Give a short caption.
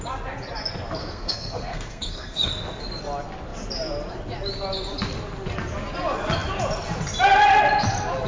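Live basketball game in an echoing gym: a ball dribbled on a hardwood court, short high squeaks of shoes, and players and spectators calling out, with louder shouts a few times.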